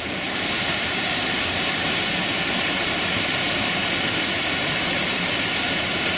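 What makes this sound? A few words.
waterfall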